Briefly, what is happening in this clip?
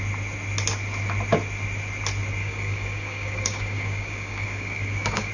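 Computer mouse and keyboard clicks, about ten sharp, scattered ones, as code is copied, selected and deleted in an editor. Underneath is a faint steady low hum and a high whine.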